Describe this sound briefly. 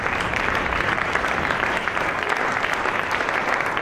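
Audience applauding: dense, steady clapping that holds at an even level throughout.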